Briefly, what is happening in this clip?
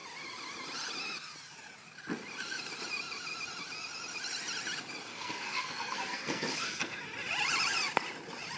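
Traxxas Slash RC truck's Hobbywing 13T 3000kV electric motor whining, its pitch rising and falling again and again as it accelerates and slows, with a few sharp knocks along the way.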